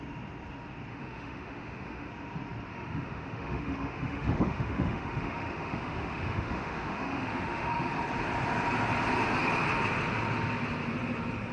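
NSW XPT passenger train rolling past a platform: a steady rumble of wheels on the rails with a thin steady whine, a few heavier knocks around three and a half to four and a half seconds in, and growing louder in the second half as the rear diesel power car comes by.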